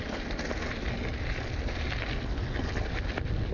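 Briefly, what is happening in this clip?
Wind buffeting an action camera's microphone during a mountain bike ride, with the tyres rolling and the bike rattling over a rough singletrack trail.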